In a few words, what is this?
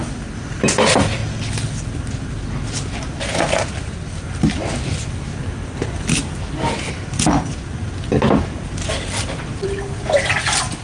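vegetable washing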